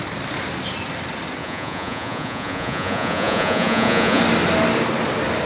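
A motor vehicle passing on the road, its engine and tyre noise swelling about three seconds in and fading away near the end.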